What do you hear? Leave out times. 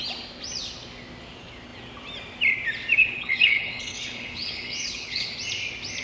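Small birds chirping and twittering in quick trills, in several louder bouts, over a faint steady hum.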